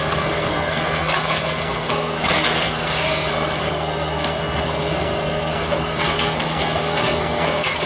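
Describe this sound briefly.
Diesel engine of a Hyundai 55W-9A wheeled mini excavator running at a steady pitch while it digs a trench, with scattered sharp knocks at irregular moments.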